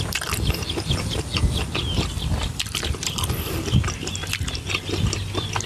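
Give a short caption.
Close-up chewing and wet mouth smacks of someone eating, with birds chirping in the background.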